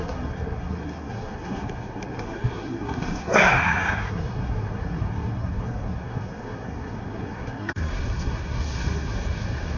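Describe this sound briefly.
Steady hum of a parked airliner's cabin air system.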